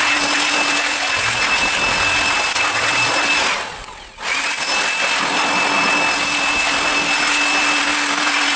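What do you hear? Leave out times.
Electric air blower running steadily with a high whine, blowing out the washed engine bay's terminals, sockets and sensors.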